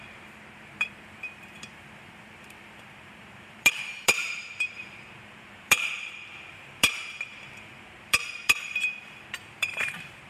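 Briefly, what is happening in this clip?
Hammer striking metal on a rotovator's side drive, each blow ringing with a bright metallic note.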